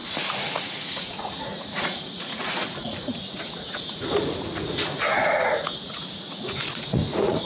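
Chickens moving and calling, with scattered sharp taps and scuffles, a short call about five seconds in, and a cluster of louder taps near the end.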